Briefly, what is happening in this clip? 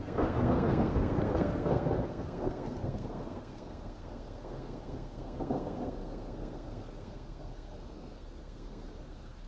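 Thunderstorm: steady rain with rolls of thunder.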